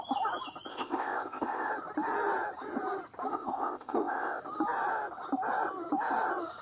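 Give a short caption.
White-breasted waterhen calling.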